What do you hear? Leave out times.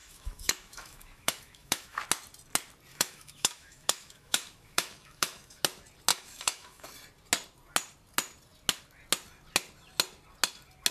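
Blacksmith's hand hammer forging hot billhook steel on a steel anvil.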